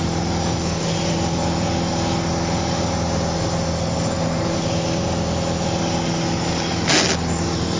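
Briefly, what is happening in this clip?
Cabin drone of a Mooney single-engine piston plane in cruise flight, with the engine and propeller running at a steady, unchanging pitch.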